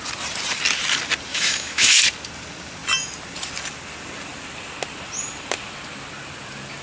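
Rustling and crinkling of a large fresh leaf and dry forest-floor litter as hands handle them, in short scattered bursts, the loudest about one and a half seconds in. A few short high chirps sound in the background.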